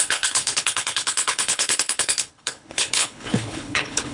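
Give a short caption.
Metalworking sounds: steel flat bars and tools clanking on a steel bench and in a drill-press vise.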